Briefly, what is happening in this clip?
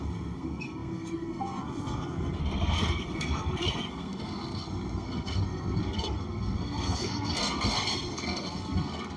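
Cabin noise inside a 2016 ENC Axess bus on the move, with its Cummins Westport ISL G natural-gas engine giving a steady low rumble.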